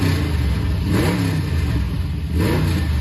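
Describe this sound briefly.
Chevrolet 409 V8 of a 1962 Biscayne drag car running with a loud, deep exhaust note and revved in several quick throttle blips.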